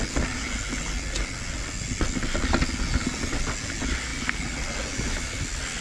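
Mountain bike rolling along a rooty dirt trail: a steady hiss of tyre and wind noise with scattered knocks and rattles as the wheels go over roots.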